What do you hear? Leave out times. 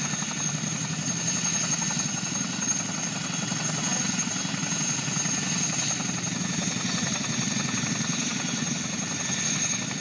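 Boeing CH-47 Chinook tandem-rotor helicopter, with its twin turboshaft engines, running steadily: a dense low rotor thrum with a steady high turbine whine over it.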